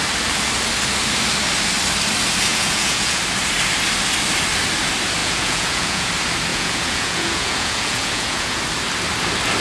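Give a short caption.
Steady rain falling, a continuous even hiss.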